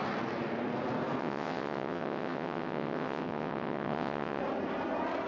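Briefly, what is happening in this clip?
A formation of Aermacchi MB-339 jet trainers passing, their turbojets making a steady, continuous jet noise. The sound has a slowly sweeping, phasing quality as the aircraft move through the sky.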